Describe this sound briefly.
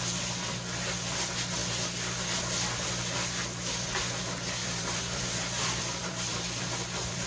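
Gloved hands squishing and kneading raw meatloaf mixture in a bowl, soft irregular squelches, over a steady low hum.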